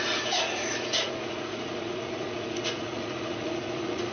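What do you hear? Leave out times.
Bandsaw running with a steady motor hum, its blade cutting through a sassafras board, the cutting noise swelling and easing as the wood is fed.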